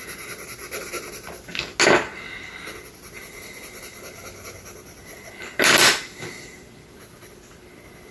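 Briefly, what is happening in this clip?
Coloured pencil shading on sketchbook paper: faint scratchy strokes that come and go in short stretches. Four short knocks stand out.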